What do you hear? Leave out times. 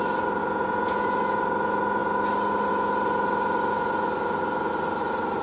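Aqua facial hydrodermabrasion machine running with a steady hum of several constant pitches, from its pump. Its water-and-suction handpiece draws over the skin, and short wet clicks come in scattered clusters.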